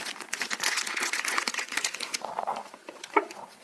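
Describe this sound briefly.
A plastic bag of nuts crinkling as it is handled.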